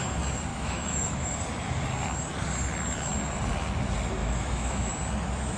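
Radio-controlled model helicopter flying, its rotor and motor giving a steady high-pitched whine that wavers slightly in pitch, over a low rumble.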